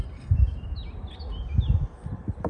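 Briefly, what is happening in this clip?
Small birds chirping repeatedly in short calls, over irregular low thumps and rumbles.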